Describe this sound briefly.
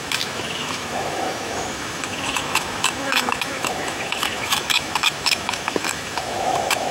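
Metal knife blade scraping and tapping against a stone mortar, knocking ground spice mix out onto raw salmon.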